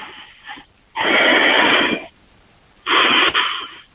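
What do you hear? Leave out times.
A man's deliberate belly breathing while holding a yoga cobra pose.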